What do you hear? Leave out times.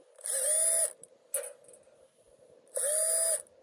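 Cordless drill-driver backing out the Torx screws from an angle grinder's gear-head housing, in four short bursts. Each burst winds up, runs briefly and winds down, with small clicks in between.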